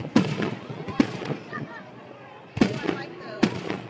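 Aerial firework shells bursting overhead: four sharp bangs, unevenly spaced over the few seconds.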